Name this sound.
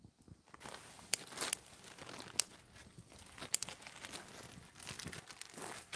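camp stove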